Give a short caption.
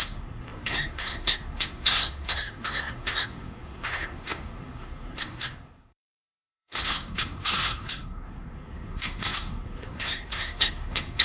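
European hamster (Cricetus cricetus) giving short, sharp, high-pitched squeaks in quick, irregular runs.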